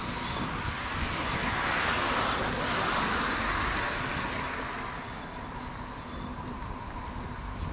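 City road traffic with a steady low rumble, and one car passing close by, its tyre noise swelling and fading over a few seconds.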